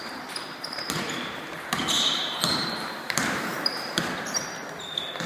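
Basketball game on a hardwood court in a large sports hall: sneakers squeak on the floor several times, the ball bounces a few times as it is dribbled, and players' voices come and go.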